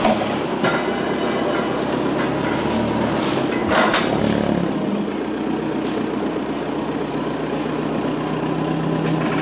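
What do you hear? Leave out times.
Caterpillar propane forklift engine running steadily while it lifts and loads pallets of wooden crates, with a few sharp knocks along the way.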